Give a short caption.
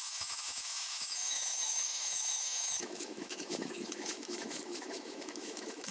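Angle grinder cutting through the steel spokes of a rusted bicycle wheel: a loud, high hiss of the disc on metal over the motor's steady whine, in several abrupt stretches.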